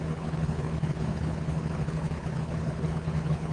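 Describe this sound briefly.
A steady low hum runs on unchanged.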